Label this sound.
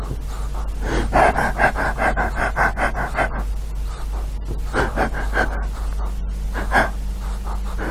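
dog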